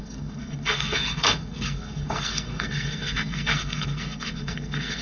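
Soft rubbing and small clicks of a thin plastic airfoil template being slid and pressed into position on a paper plan, with one sharper click a little under one and a half seconds in, over a low steady hum.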